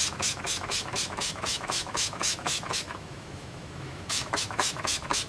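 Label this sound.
spray bottle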